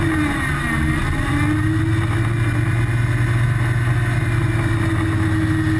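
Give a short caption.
Tube-frame off-road buggy's engine revving.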